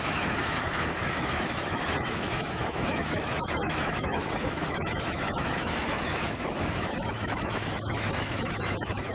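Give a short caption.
Steady wind rush over the microphone with engine and road noise from a moving vehicle.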